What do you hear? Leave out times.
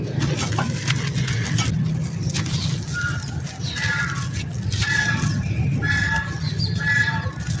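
Dry, stony clay cakes crunching and crumbling as they are squeezed and broken apart by hand, with loose grit and dust pattering down in many small crackles.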